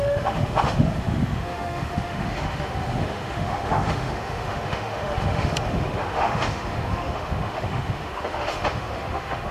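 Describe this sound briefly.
Ichibata Electric Railway 3000 series electric train running.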